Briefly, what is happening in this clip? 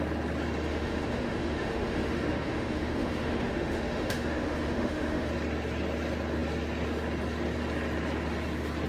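Handheld garment steamer hissing steadily as it is pressed against a polo shirt to release wrinkles.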